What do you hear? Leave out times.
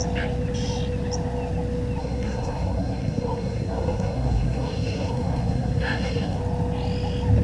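Outdoor waterhole ambience: birds chirping and calling on and off over a steady faint hum.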